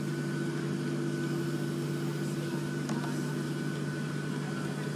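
Steady cabin drone inside a Boeing 737-700 on the ground, with its CFM56 jet engines and air-conditioning running at a constant low setting. Several steady hums sit over an even rush, with no rise in pitch or level.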